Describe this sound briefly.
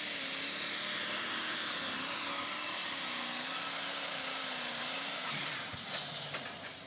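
Super Stock pulling tractor's engine running flat out under load, its pitch wavering up and down as it hauls the sled.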